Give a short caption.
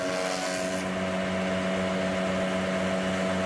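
John Deere 3350 tractor's diesel engine running steadily at working speed, driving a PTO forage chopper as green stalks are fed through it. The engine note shifts slightly several times as bundles go through, with a hissing rush from the chopper that comes and goes.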